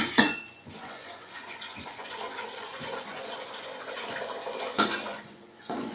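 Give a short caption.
Wort running and dripping from a lifted brew-in-a-bag grain bag into a stainless steel brew pot, a steady splashing trickle.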